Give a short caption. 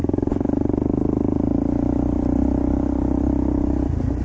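Vehicle engine running steadily under way, a loud even drone with a few brief dips in the engine note.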